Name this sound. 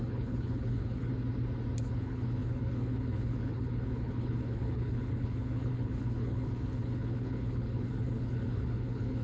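hum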